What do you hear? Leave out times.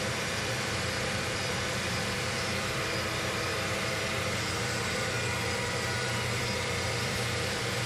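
Heavy equipment's engine running steadily, heard from inside the machine's operator cab.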